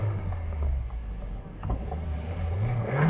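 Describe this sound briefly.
Toyota TE71's swapped-in 4A-GE 16-valve 1.6-litre twin-cam four-cylinder running under way through a full stainless-steel exhaust.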